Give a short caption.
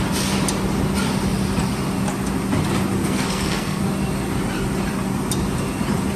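Factory machinery running: a steady hum over a constant noise, with scattered sharp clicks.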